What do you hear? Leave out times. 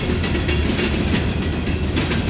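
Empty rock hopper cars of a freight train rolling past, their steel wheels clattering steadily over the track and the crossing diamonds.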